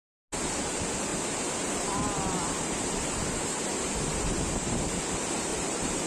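Silence for the first half second, then the steady rush of a shallow river running fast over rocky rapids.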